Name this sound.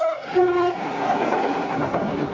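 freight train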